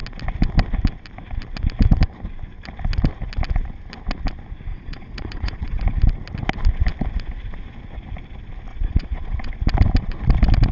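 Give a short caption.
Downhill mountain bike ridden fast over a rough dirt trail: a steady rumble of tyres on dirt and wind, broken by irregular knocks and rattles as the bike hits bumps.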